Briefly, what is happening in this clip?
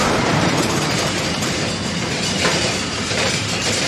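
Ride cars rolling along a track with a steady clattering rumble.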